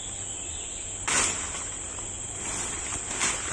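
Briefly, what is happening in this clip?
Brush and roots being cleared by hand.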